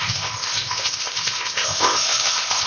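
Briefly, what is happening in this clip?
Sliced onions going into hot cooking oil in an aluminium pot, with a steady sizzling hiss and a few light clicks of a metal slotted spatula against the pot.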